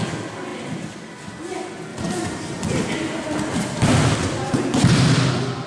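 Judoka grappling on tatami mats: bare feet shuffling and two loud, heavy thuds on the mats in the second half, with voices in the background.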